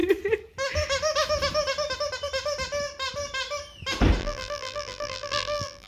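A squeaky toy being squeezed or chewed over and over, giving a fast, even run of short high squeaks at one pitch, about six a second. A single thump comes about four seconds in.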